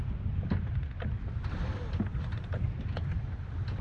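Wind buffeting the microphone and water rushing past the hull of a sailing yacht under way, a steady heavy rumble with a scatter of short sharp clicks.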